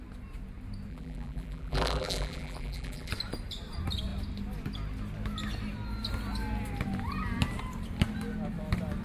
PeiYing Park, Taipei City - in the Park
sitting in the Park, Children's game sound, Playing basketball voice, Traffic Sound, Binaural recordings, Zoom H4n+ Soundman OKM II